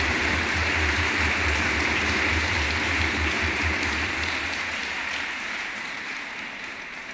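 Arena audience applauding, dying away over the last few seconds.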